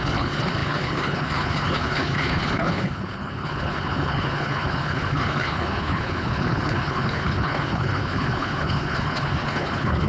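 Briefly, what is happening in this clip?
Heavy tow truck's diesel engine idling steadily.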